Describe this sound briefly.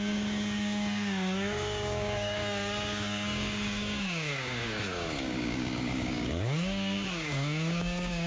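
Two-stroke gas chainsaw felling a tree.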